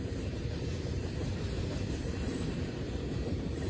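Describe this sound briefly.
Freight cars of a long mixed freight train rolling past close by: a steady rumble of steel wheels on rail with clicking over the rail joints.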